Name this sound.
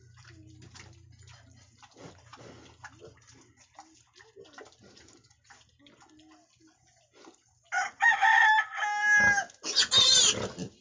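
rooster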